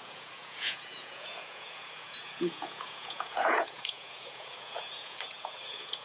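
Forest ambience: a steady high-pitched hum with faint scattered animal calls and chirps. There are a few sharp clicks and one brief louder rustling burst a little before halfway.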